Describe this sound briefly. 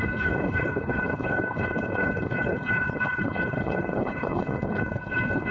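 Tank cars of a freight train rolling past: a steady rumble and clatter of wheels on the rails, with a steady high-pitched squeal held over it.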